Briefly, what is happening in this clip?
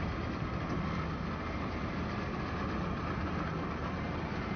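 Diesel-electric locomotive idling steadily on a railway turntable as the turntable turns.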